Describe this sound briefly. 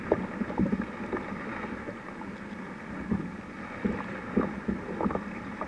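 Kayak moving through a dense bed of water lily pads: paddle splashes and water trickling, with many irregular small knocks and rustles as the pads brush against the hull.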